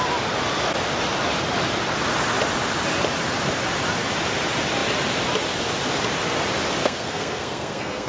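Ocean surf breaking and washing up the shallows, a steady rush of water.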